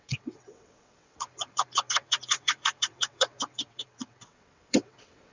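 A small ink applicator dabbed rapidly against the edge of a paper art card: a run of quick light taps, about seven a second for some three seconds, with a few single taps before and after.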